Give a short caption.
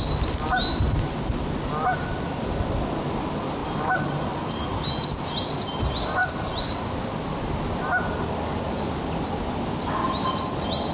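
Osprey calling.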